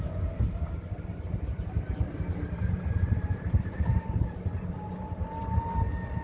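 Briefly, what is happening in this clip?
A small passenger vehicle running slowly, heard from inside.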